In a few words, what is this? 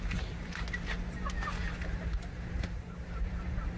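duck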